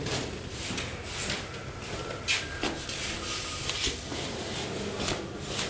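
Sheets of paper rustling and rubbing against each other in an uneven, dry crackle with many small irregular rustles.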